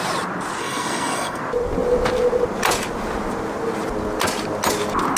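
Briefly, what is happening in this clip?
Hand work on a metal roof.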